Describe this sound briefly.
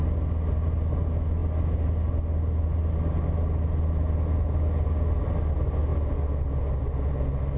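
Single-engine piston aeroplane's engine and propeller running steadily on approach to land, heard from inside the cockpit as a loud, even drone.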